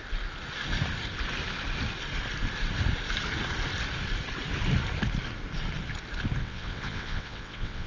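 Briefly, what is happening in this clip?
Whitewater river rushing, a steady hiss, with irregular low thumps now and then.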